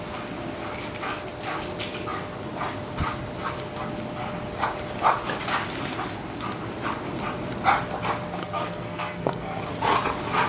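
A German shepherd and a white pit bull playing in snow: short, irregular scuffling and breathing noises that come thicker from about four and a half seconds in.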